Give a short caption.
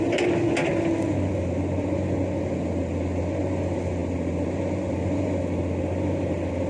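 Komatsu PC200 excavator's diesel engine running steadily while loading hard rock into a dump truck.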